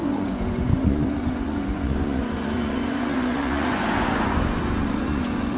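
Road traffic passing. One car passes close by about three and a half seconds in, its tyre and engine noise swelling and then fading, over a steady low rumble.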